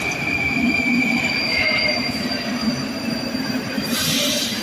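Metro train moving slowly along the platform, its wheels or brakes giving a steady high squeal that fades after about two seconds over a low rumble, with a short hiss near the end.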